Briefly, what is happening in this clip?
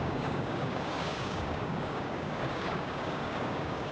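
Ocean surf washing against jetty rocks, mixed with wind buffeting the microphone.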